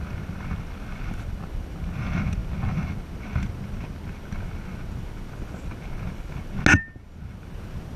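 Soft rustling of clothing and gear, then a single sharp, very loud crack about six and a half seconds in.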